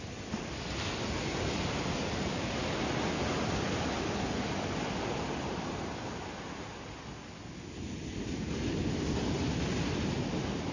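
Ocean shore break: waves breaking close to the beach and foaming up the sand, the surf swelling twice, first about three and a half seconds in and again about nine and a half seconds in.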